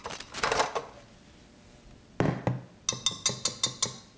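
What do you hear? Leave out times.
Stainless steel stand-mixer bowl and wire whisk attachment clanking and clinking as they are taken off the mixer. There are two quick runs of ringing metal clinks with a heavier knock between them.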